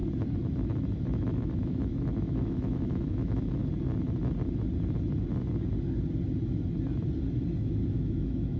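Steady low rumble of a Boeing 737-800 heard inside the passenger cabin on descent: the CFM56-7B turbofan engines and the airflow over the fuselage, even in level throughout.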